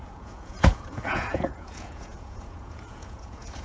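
Splitting maul striking a tough Y-crotch chunk of seasoned tree trunk twice: a sharp crack about a second in and another just before the end, the second blow starting to split the chunk.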